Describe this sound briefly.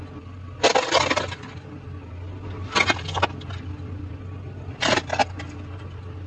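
Car tyre rolling slowly over objects on asphalt and crushing them.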